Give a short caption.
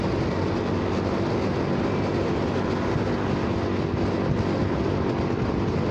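Honda Forza 300 scooter's single-cylinder engine running at a steady cruise, heard on board under steady wind and road noise. The exhaust runs quiet with no howl; the rider takes its hinged flap to have shut, choking the exhaust.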